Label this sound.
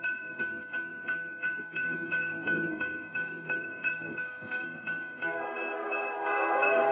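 freight train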